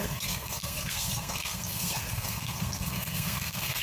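Batter fritters (pakudi) deep-frying in hot oil in a metal kadai: steady sizzling and bubbling, with scattered small pops.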